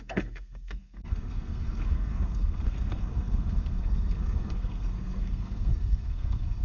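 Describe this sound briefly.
A few clicks and rattles.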